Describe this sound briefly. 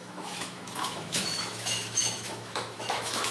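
A kitten batting a small shiny toy across the floor.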